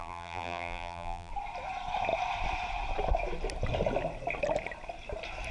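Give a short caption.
Muffled underwater sound of a swimming pool, heard through a GoPro's waterproof housing.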